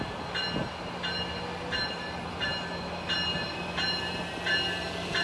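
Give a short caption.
Amtrak Pacific Surfliner train behind a Siemens Charger diesel locomotive rolling slowly into the station.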